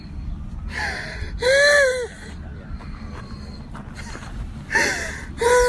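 A man crying out in pain with loud, drawn-out sobbing wails, two about a second in and two more near the end, over a low rumble.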